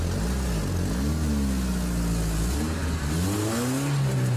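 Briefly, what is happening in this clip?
Engine of a homemade off-road buggy heard from inside its cab, revving up and easing off again and again as it drives through deep mud.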